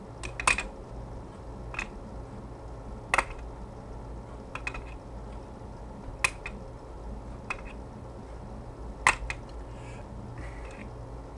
Sound effects > Objects / House appliances
OBJFash-Blue Snowball Microphone, MCU Sunglasses, Closed Frame, Pick Up, Set Down, Drop Nicholas Judy TDC
Closed framed sunglasses pick up, set down and drop.